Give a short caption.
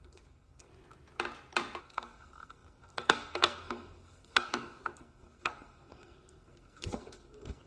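Irregular clicks, knocks and rustles of a power adapter and its cable being handled and a Shure wireless receiver being moved about on a hard countertop.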